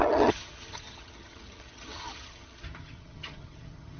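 A voice stops about half a second in, then quiet room noise with a couple of faint knocks and a low steady hum.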